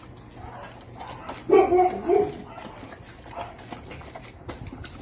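A large dog eating from a glass bowl: a run of quick clicks from chewing and muzzle and teeth against the bowl. About two seconds in there is a short, louder vocal sound.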